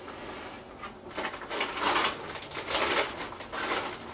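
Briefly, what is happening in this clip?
A plastic bag crinkling as it is handled and opened, in irregular bursts, with paper sheets rustling as they are drawn out of it.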